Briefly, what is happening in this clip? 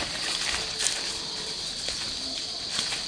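Insects chirring in a steady high-pitched chorus, with scattered rustles and light clicks of someone moving about close by.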